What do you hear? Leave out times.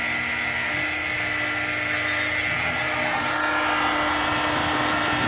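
High-speed spindle of a Stepcraft M.1000 CNC router running with a steady whine while milling a carbon fiber sheet under water.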